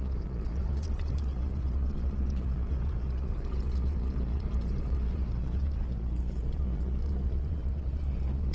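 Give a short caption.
A fishing boat's engine running steadily, a low hum.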